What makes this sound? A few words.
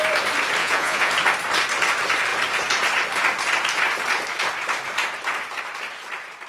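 applause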